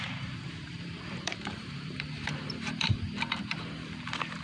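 The echo of a gunshot fading at the very start, then a scattering of sharp crackles and snaps, like dry palm fronds and twigs crunching, over a faint low hum.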